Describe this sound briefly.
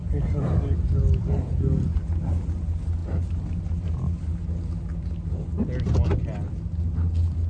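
American bison grunting at irregular intervals as the herd mills around close by, over a steady low hum.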